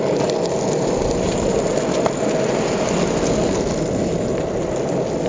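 Longboard wheels rolling over pavement, a steady low rumble.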